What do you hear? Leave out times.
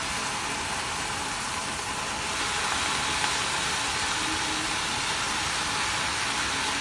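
Cubed brinjal and ridge gourd hitting hot oil in a frying pan.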